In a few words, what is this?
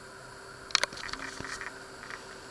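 clicks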